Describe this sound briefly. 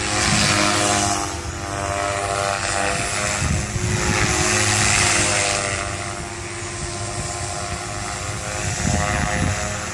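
Goblin 380 electric RC helicopter in flight, its brushless motor and rotor whining. The pitch and loudness rise and fall as it manoeuvres.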